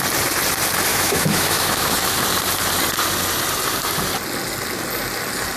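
Saucy pork, onion and tomato stew sizzling in a frying pan: a steady hiss with small pops, a little quieter about four and a half seconds in.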